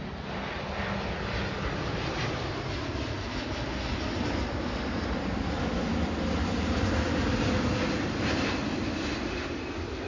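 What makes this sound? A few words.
jet airliner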